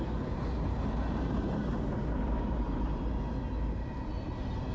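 Freight cars of a long CSX manifest train, mostly empty centerbeam flatcars, rolling past at speed: a steady loud noise of steel wheels on rail, with a thin steady whine running through it.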